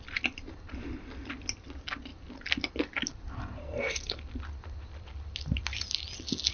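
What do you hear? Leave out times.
Close-up chewing and biting of boneless seasoned (yangnyeom) fried chicken, with many irregular sharp crunches as the fried coating is bitten and chewed.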